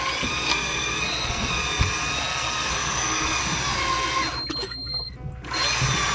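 Electric fishing reel's motor whining steadily as it winds in line, its pitch wavering slightly; the sound dips briefly about four and a half seconds in.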